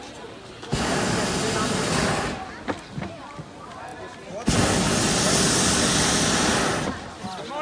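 Hot air balloon's propane burner firing in two blasts overhead: a steady, loud rush starting about half a second in and lasting about a second and a half, then a longer one of about two and a half seconds from about four and a half seconds in.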